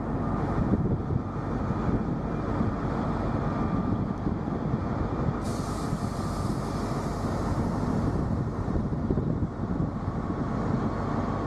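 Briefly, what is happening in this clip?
GB Railfreight Class 66 diesel locomotive, with its two-stroke V12 engine, idling steadily at the head of a standing train of hopper wagons.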